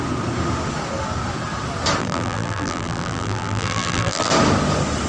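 Steady street traffic rumble beside a busy road, with a sharp click about two seconds in and a louder rushing noise for about half a second near the end.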